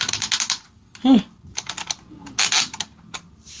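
Quick run of small plastic clicks from a Transformers Masterpiece Grimlock figure's hand being twisted at the wrist joint, followed by a few scattered clicks and a louder cluster of clicks about two and a half seconds in.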